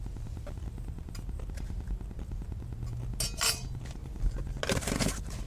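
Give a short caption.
Coffee being made by hand: a spoon clinking against a metal mug, with a coffee jar and a vacuum flask being opened and handled, as scattered clinks, knocks and short scrapes.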